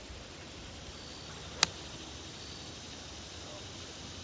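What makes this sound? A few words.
golf shot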